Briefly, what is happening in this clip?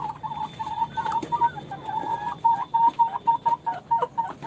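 Desi hens clucking.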